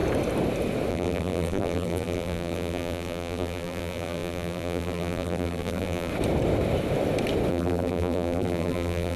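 Wind rushing over the microphone and tyre rumble of a bicycle riding on an asphalt street: a steady low noise that swells about six seconds in, with a few faint ticks.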